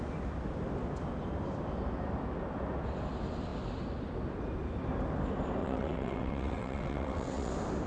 華江橋, Banqiao Dist., New Taipei City - Under the bridge
Under the bridge, Birds singing, Traffic Sound, Firecrackers
Zoom H4n+Rode NT4